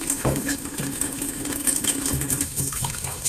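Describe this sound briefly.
Tap water running in a thin stream and splashing onto hands and a plate in a stainless-steel sink as raw shrimp are rinsed.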